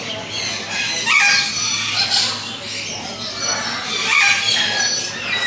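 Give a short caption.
Many birds calling at once in a dense, overlapping chorus of shrill squawks, squeals and chirps.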